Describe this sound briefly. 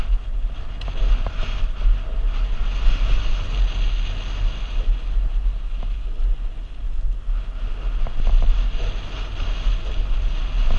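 Wind buffeting a helmet-mounted action camera's microphone over the rumble of knobby mountain-bike tyres on a gravel and dirt downhill trail.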